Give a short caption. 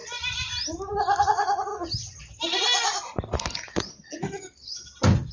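A goat bleating a few times, with scattered sharp knocks like car doors shutting.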